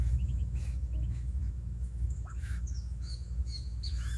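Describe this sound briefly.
Ducklings peeping in short high chirps.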